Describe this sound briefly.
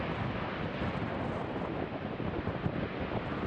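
Boeing 737-800's CFM56 turbofan engines on final approach: a steady jet rumble with a thin whine.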